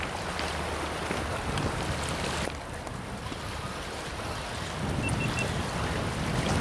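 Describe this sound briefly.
River current rushing steadily past.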